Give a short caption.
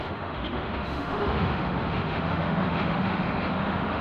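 British Rail Class 121 diesel railcar running at low speed, heard from inside: steady diesel engine and wheel-on-rail noise.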